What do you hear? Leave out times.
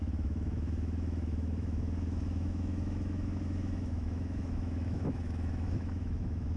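Motorcycle engine running steadily on a dirt track, its note rising and falling gently with the throttle.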